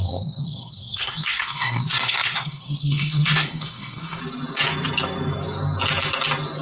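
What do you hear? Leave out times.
Computer keyboard typing in quick bursts of keystrokes, with short pauses between the bursts.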